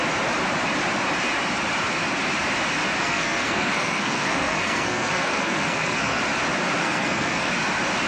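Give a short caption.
F-35B jet engine and lift fan in a vertical-landing hover.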